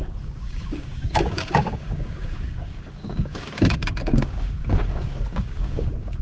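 Steady low rumble of wind and water around an open bass boat, with a few sharp knocks and clatters on the boat about one and a half seconds in and again around the middle, the loudest just past the middle.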